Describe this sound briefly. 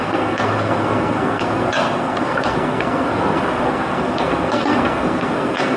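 Wire whisk clicking against a glass bowl while beating thick batter: irregular light ticks, with a few sharper clinks among them, over a steady background hiss.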